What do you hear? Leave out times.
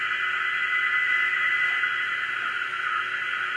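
Shortwave receiver audio of the JMH Tokyo HF radiofax broadcast on 13988 kHz: steady hiss narrowed by a DSP audio filter to a band around 1.5–3 kHz, with faint steady fax tones in it. The signal is well in the noise under very marginal propagation.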